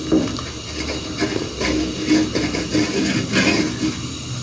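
A spoon stirring milk that is being reduced to khoya in a steel pot, with irregular scrapes and knocks against the pot.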